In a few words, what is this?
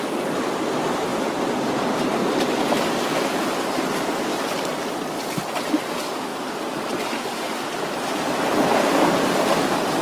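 ocean waves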